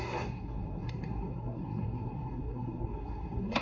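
Steady low hum of room air conditioning with a faint constant tone. A brief rustle comes at the start, and another near the end as a hand handles the phone camera.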